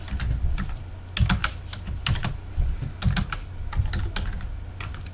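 Keystrokes on a computer keyboard typing a short terminal command: sharp key clicks in uneven clusters with short pauses between.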